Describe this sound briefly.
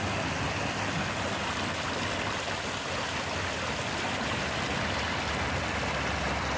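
Shallow creek running over a rock bed.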